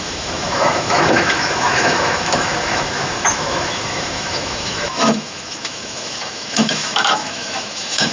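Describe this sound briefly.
Steel parts handled in a bench vise: sharp metal clinks.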